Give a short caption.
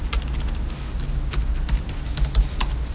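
Light, irregular clicks and taps, like typing or fingers on a hard surface, over a steady low hum.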